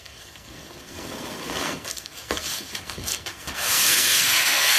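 Large cardboard box being opened by hand: soft rustling and scraping of cardboard and packing with a few sharp clicks, then, about three and a half seconds in, a loud steady rasp of something rubbing against the cardboard that lasts over a second.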